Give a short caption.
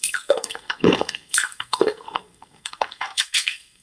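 A dice-shaped hard-candy lollipop being bitten and chewed in the mouth, giving irregular sharp crunches and chewing sounds.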